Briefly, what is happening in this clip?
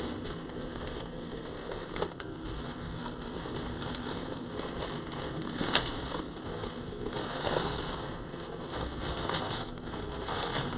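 Ribbon bow loops rustling and crinkling as they are handled and fluffed.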